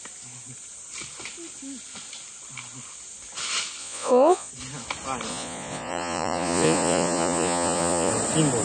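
A man's short, loud shout whose pitch swoops up, about four seconds in, followed by low, indistinct voices talking.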